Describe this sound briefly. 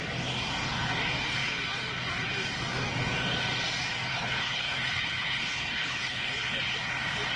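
English Electric Lightning's twin Rolls-Royce Avon turbojets running as the jet taxis: a steady, loud rush with several high whining tones held over it.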